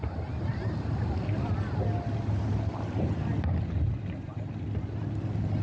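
Wind rumbling on the microphone at an outdoor fireworks display, with one sharp firework bang about three and a half seconds in.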